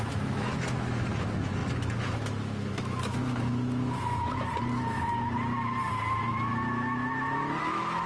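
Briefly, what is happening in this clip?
Subaru Impreza WRX STI's turbocharged flat-four engine, heard from inside the cabin, revving up and dropping back as it is driven hard through the gears.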